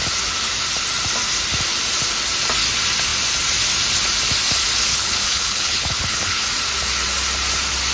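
Seafood (crabs, mussels, shrimp and corn in sauce) sizzling in a hot pan: a steady frying hiss with a few faint small clicks.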